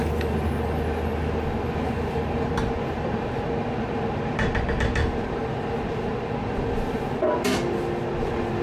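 Wooden spoon stirring in a saucepan of gravy, with a few light clicks about halfway through and two sharp knocks of the spoon against the pan near the end, over a steady background hum.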